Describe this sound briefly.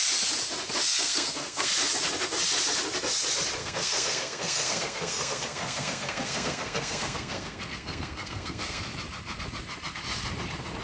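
Two small steam tank locomotives, D 140 and F 13 'Peveril', double-heading a passenger train under steam.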